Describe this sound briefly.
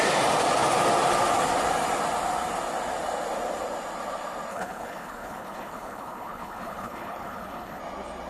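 Coaches of a steam-hauled train rushing through a station at speed with a loud rolling rumble.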